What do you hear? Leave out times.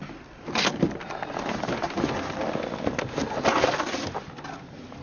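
A large sheet of stiff cardboard being bent and handled, crackling and scraping.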